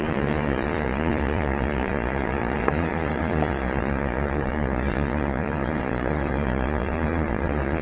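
Steady low rumble of a ship's engines, with wind buffeting the microphone.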